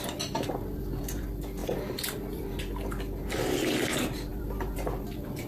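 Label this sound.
slurping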